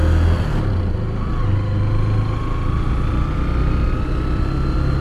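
Motorcycle engine under way, pulling through the gears with its pitch rising steadily from about one and a half seconds in.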